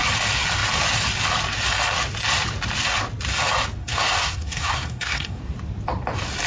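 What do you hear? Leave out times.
Fingers scrubbing a shampoo-lathered scalp.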